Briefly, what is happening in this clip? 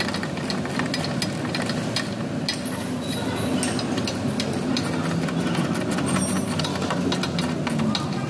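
Ratchet wrench clicking in quick runs as a socket turns and tightens the bolts of a stabilizer bar bushing bracket.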